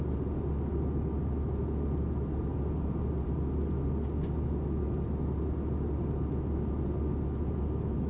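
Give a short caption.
Steady cabin noise inside a CRJ-550 regional jet in flight: a deep, even rumble of airflow and its rear-mounted GE CF34 turbofans, with a faint steady whine above it.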